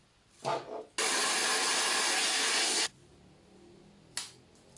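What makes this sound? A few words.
hair dryer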